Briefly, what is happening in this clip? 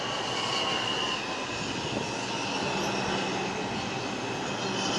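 R142 subway train rolling slowly along the platform and braking toward a stop: a steady rumble of steel wheels on rail with a high whine from the propulsion that jumps in pitch in distinct steps as the train slows.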